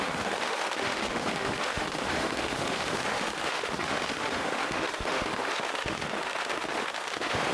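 Steady rush of road and wind noise from a car driving at speed, with uneven low wind buffeting on the microphone.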